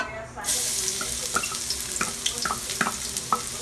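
Chopped garlic hitting hot oil in a wok: a sizzle starts suddenly under a second in and carries on. Over it come sharp taps and scrapes of the wooden spatula against the wok as the garlic is stirred.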